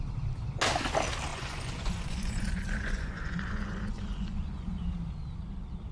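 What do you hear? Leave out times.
Steady low rumble of a waterfall, broken by about five sharp clinks that ring briefly.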